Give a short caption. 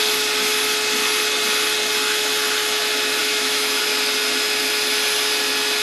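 Workshop dust-extraction vacuum running steadily, drawing through the hose of a hand sanding block on a bare wooden guitar body: an even hiss with one steady tone over it.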